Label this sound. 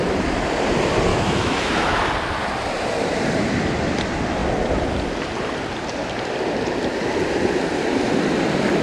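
ocean waves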